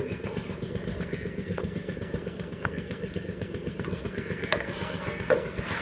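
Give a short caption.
A small engine runs steadily in the background, a low even drone.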